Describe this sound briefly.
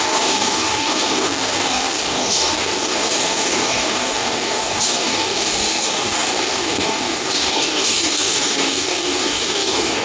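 Automatic band saw log-cutting machine for maxi toilet paper rolls running: a steady mechanical hum and hiss with a sawing, rubbing sound as rolls feed through.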